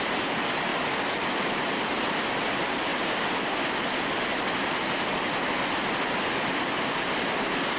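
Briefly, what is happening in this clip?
Whitewater rapids rushing over boulders: a steady, unbroken churning of fast river water.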